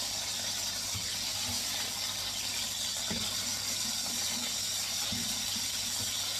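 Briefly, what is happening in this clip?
Oil sizzling steadily in a frying pan under pieces of chicken breast, with scattered clicks and scrapes as a utensil lifts the pieces out of the pan.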